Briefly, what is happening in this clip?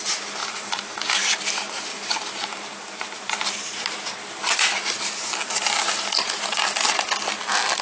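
Plastic handling sounds from 100% Armega motocross goggles while the lens is being changed: faint rustling and creaking of the frame and lens, broken by scattered sharp clicks and a handful of louder snaps.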